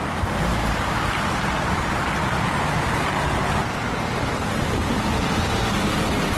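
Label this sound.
tram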